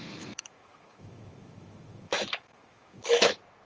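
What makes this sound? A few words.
clicks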